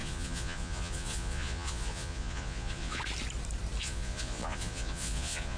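A dog pushing its muzzle about in a shallow enamel bowl of water after a toad: small scattered splashes and snuffles, with a sharper splash about three seconds in.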